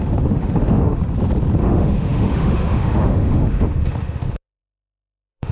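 Wind rushing and buffeting over the microphone of a moving motorcycle, a loud low rumble that drowns out any engine note. It cuts out completely for about a second just past the middle, then comes back.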